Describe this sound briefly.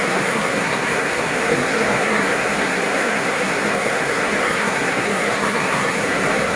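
Heavy tropical downpour pouring onto pavement and puddles: a loud, steady rush of rain.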